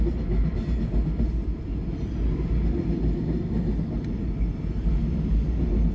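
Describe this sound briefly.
Freight cars of a manifest train rolling past: a steady, dense rumble of steel wheels on rail.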